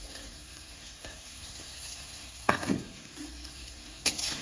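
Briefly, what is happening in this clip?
Chopped green beans, carrot and onion frying in oil in a steel kadhai.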